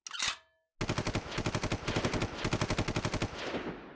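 A sustained burst of automatic gunfire, about ten rounds a second, starting abruptly about a second in and lasting nearly three seconds before trailing off in a fading echo.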